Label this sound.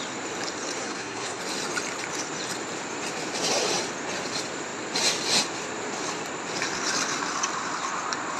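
rustling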